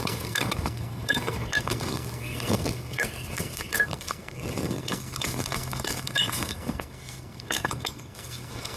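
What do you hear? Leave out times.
A knife blade cutting into a green wooden stick in quick short strokes as it is whittled: a run of sharp clicks and light metallic clinks.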